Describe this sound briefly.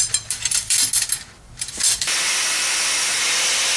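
A run of sharp clicks and knocks.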